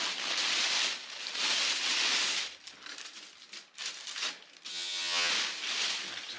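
A plastic bag rustling and crinkling as it is pulled off a clear acrylic turntable dust cover and crumpled. The bag is loud in two spells, dipping quieter for a second or so around the middle.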